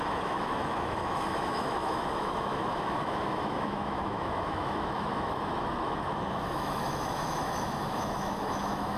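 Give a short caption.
Chu-Kuang express passenger train pulling into the station alongside the platform.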